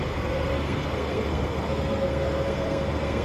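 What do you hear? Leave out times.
WAP-7 electric locomotive and LHB coaches rolling slowly past on the rails.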